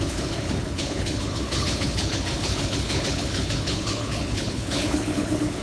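Steady low mechanical rumble of a sheet-metal workshop's running machinery, with a hum and light scattered clicks and rattles over it.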